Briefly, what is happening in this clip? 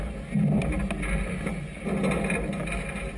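Choppy river water slapping and sloshing against the hull of a moored vessel, in uneven surges with a few sharp knocks, over a low wind rumble.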